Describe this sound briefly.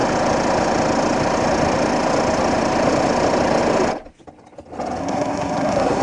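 Domestic sewing machine stitching steadily during free-motion quilting.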